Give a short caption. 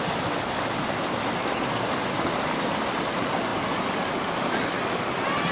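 Shallow rocky river rushing over boulders and small rapids, a steady rush of water.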